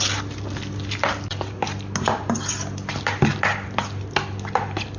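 A metal spoon stirring thick semolina and curd batter in a stainless-steel bowl, with irregular clinks and scrapes against the side of the bowl.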